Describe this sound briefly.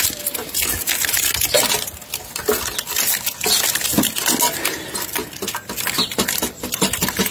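Handling noise from a wooden birdcage with wire bars as a hand reaches in among European goldfinches. There are irregular clicks, knocks and rustling, with the caged birds scuffling and fluttering.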